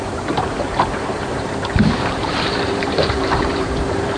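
Bow-mounted electric trolling motor running with a faint steady hum over low water and wind noise around the boat, and a single thump about two seconds in.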